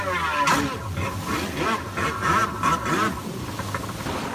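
Jet ski (rescue personal watercraft) engine revving, its pitch rising and falling over and over as it rides through the surf.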